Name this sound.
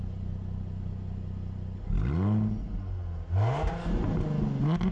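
car engine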